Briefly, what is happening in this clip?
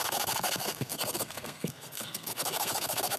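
Rapid, fine scraping in several long runs, broken by a few short pauses.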